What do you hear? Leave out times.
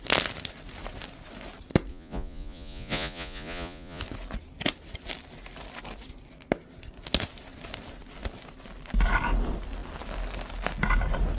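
Dyed gym chalk blocks being crushed and crumbled by hand, with irregular dry crackles and snaps as the chalk breaks and the powder crunches.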